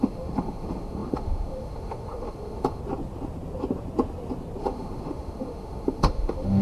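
Scattered light clicks and knocks of a screwdriver and a plastic cover being handled at a spa's control box.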